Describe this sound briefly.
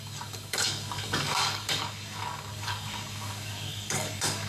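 A metal spoon scraping and clinking against a non-stick frying pan while stirring frying chickpeas.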